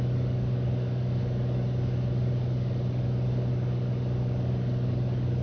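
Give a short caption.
Beechcraft Bonanza's piston engine and propeller droning steadily on final approach, with no change in power.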